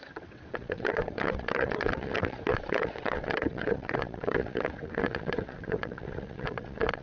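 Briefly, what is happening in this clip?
Footsteps crunching on a dirt track with gear rattling, a quick, irregular run of knocks.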